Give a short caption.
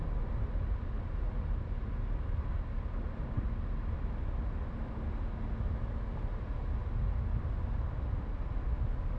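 A car driving along a paved road, heard from inside the cabin: a steady low rumble of engine and tyres.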